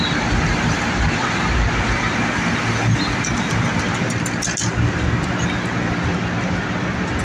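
City street traffic with a steady engine hum underneath. A short high-pitched burst comes just after the start, a low thump a little past the middle, and a few sharp clicks about four and a half seconds in.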